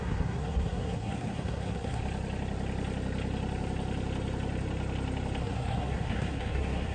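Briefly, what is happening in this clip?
Kioti CK30 compact tractor's diesel engine running steadily under load as its front loader carries and sets down a log.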